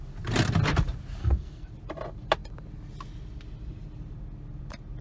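Objects being handled inside a car: a rustling scuffle about half a second in, a couple of low thumps, then a few scattered light clicks and taps, over a steady low rumble.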